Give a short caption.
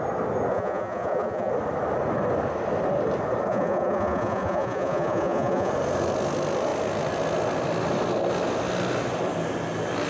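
Honda XR70 mini dirt bike's small four-stroke single-cylinder engine running at a distance and coming closer, revving.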